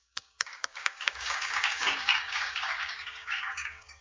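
Audience applauding. It opens with a few scattered claps, fills into steady clapping about half a second in, and dies away near the end.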